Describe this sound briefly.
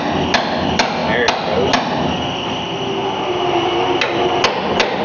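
Hammer striking a punch held against the car's steel frame, knocking out the rivets and remnants of the old transmission mount. The blows are sharp metal-on-metal strikes.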